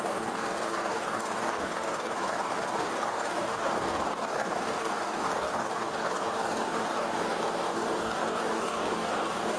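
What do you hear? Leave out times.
Aircraft rotors running steadily: several steady tones over an even rushing noise.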